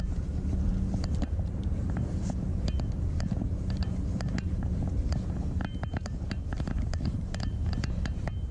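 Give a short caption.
Wind rumbling on the microphone, with irregular sharp clicks and ticks from a Daiwa Crest 3000 spinning reel as its handle is cranked to retrieve the line.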